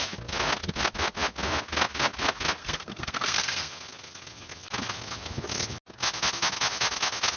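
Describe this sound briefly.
Long-handled scrubbing brush worked over a wet, foamed shag rug in rapid crackly strokes.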